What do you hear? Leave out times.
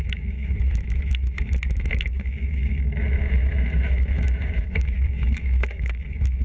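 Mountain bike riding fast down a dirt singletrack, with heavy wind rumble on the handlebar camera's microphone and frequent rattles and clacks as the bike runs over roots and bumps.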